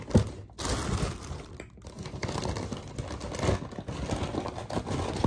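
Brown paper takeout bag rustling and crinkling irregularly as it is handled and opened.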